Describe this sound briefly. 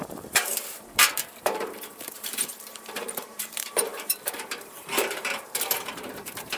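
Irregular knocks and clicks, some sharp, with no steady rhythm, as a car is worked off a steel-deck tilt trailer into a garage with a ratchet strap.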